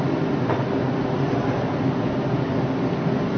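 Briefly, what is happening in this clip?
Covered wok cooking on the stove.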